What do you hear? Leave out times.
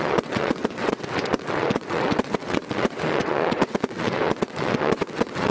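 Fireworks bursting in the air.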